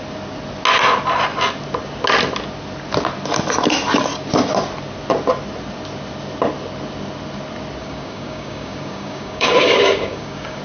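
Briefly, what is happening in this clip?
Hands handling small plastic accessories and cables and setting them down on a wooden desk: irregular clicks, taps and short rustles, in scattered bursts with a few quiet gaps.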